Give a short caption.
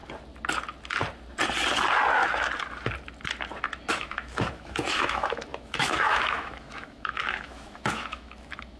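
A metal spoon stirring a dry cornbread dressing mix of crumbled cornbread, croutons and sautéed vegetables in a bowl: repeated crumbly, scraping swishes broken by sharp clicks of the spoon against the bowl.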